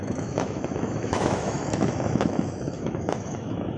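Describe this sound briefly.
Many fireworks and firecrackers going off at once: a dense, unbroken stream of overlapping pops, bangs and crackle with no pause.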